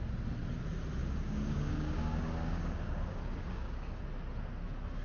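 City street traffic: motor vehicle engines running close by in a steady rumble, swelling as a vehicle passes about two seconds in.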